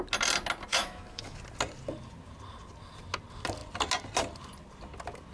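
Sharp metallic clinks and scrapes of a steel bolt knocking against the crash bar mount and motorcycle frame as it is pushed and wiggled in by hand, trying to catch its thread. The loudest cluster of clinks comes about half a second in, with another run around three and a half seconds in.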